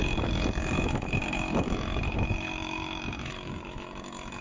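Wind buffeting a phone's microphone, a rough irregular rumble, with a steady high-pitched tone behind it.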